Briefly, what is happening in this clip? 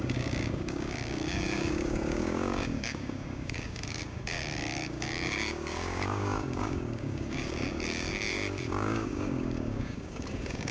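Dirt bike engine revving up and down hard as it races along a rough dirt trail, its pitch rising and falling with each gear and throttle change, with knocks and rattles from the bike over the bumps.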